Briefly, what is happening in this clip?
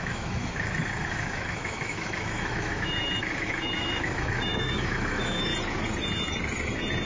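Off-road vehicle driving on a rough track: steady engine and road noise with a few sharp knocks.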